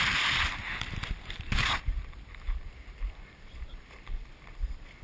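Two loud bursts of rustling, scraping noise right at the microphone: one of about three-quarters of a second just after the start, and a short one about one and a half seconds in. Between and after them is faint footfall and wind noise from walking on a dirt trail.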